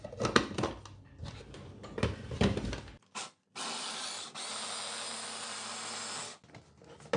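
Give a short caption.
Electric mini chopper puréeing cooked chestnuts. Plastic clicks and knocks as the bowl, lid and motor head are fitted together.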